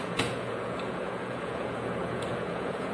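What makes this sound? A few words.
computer clicks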